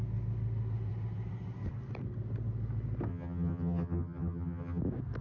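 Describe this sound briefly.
2020 Ford Mustang GT's 5.0L V8 idling steadily.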